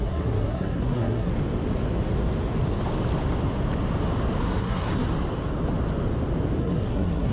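Steady rushing roar of water pouring over a river dam spillway, mixed with wind buffeting the microphone.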